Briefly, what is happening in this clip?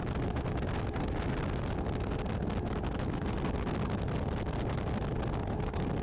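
Bass boat running across the lake.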